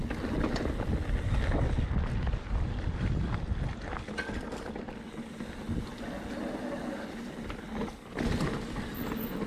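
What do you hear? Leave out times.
Mountain bike ridden over a rocky trail: tyres rolling over rock and gravel.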